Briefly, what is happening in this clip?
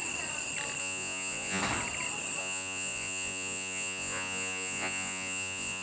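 Insects trilling steadily in a chorus of high, continuous tones, with a few faint clicks.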